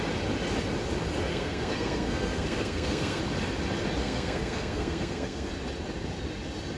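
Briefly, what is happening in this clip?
Freight train of tank cars and covered hoppers rolling past.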